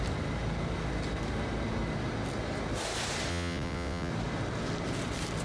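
Steady low hum of a subway train standing at the platform, with a short, sharp hiss of air from the train about two and a half seconds in, lasting under a second.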